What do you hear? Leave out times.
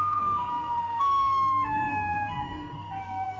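Eerie siren-like wail used as the Comb Head creature's call.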